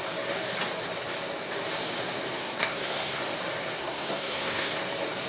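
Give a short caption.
Hands rubbing a crinkled sheet of thin plastic covering film flat against a tabletop.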